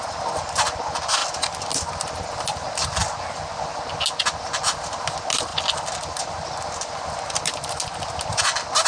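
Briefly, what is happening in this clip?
Light, irregular clicks and taps of screws and a small screwdriver against a Lenovo Legion 5 laptop's bottom panel as the panel's screws are put back in and tightened.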